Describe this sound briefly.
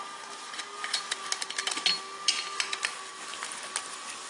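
Small clicks, scrapes and light metallic rattles as a power door lock actuator is pried off its steel mounting bracket with a screwdriver and handled.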